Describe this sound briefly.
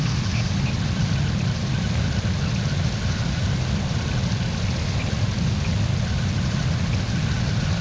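Steady drone of a GT450 flex-wing microlight trike's engine and pusher propeller in cruising flight, mixed with heavy wind rush over a wing-mounted camera.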